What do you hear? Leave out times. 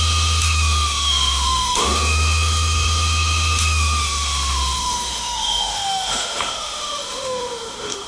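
36V 800W electric quad-bike motor whining at full speed with only the controller and battery connected.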